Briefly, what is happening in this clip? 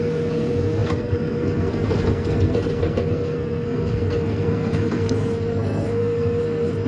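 Hidromek HMK 102S backhoe loader's diesel engine running steadily under load while the rear backhoe digs and dumps soil, heard from inside the cab, with a steady high-pitched whine over the engine.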